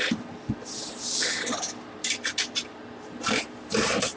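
A cardboard box being handled and opened by hand: scattered scrapes, rubs and clicks against the cardboard, with a longer hissing rub about a second in.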